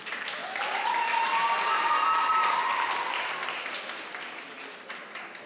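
Theatre audience applauding, swelling to a peak about halfway through and then dying away, with a long cheer carried over the clapping in the middle.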